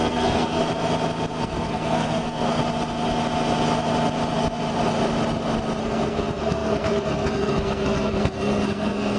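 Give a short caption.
Motorcycle engine running on the move.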